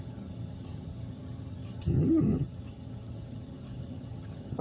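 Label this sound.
pet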